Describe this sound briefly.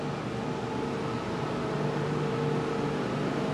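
Steady hum and hiss of a standing ER2 electric train.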